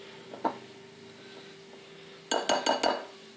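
Silicone spatula scraping and knocking against a glass mixing bowl of cake batter: a couple of single clinks, then a quick run of four sharp knocks about two and a half seconds in. A faint steady hum runs underneath.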